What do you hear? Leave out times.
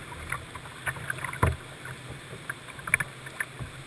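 Whitewater kayak paddling: irregular splashes of paddle blades dipping into the river over a steady wash of moving water.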